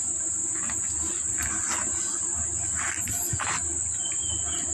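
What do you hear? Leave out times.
A steady, high-pitched insect drone.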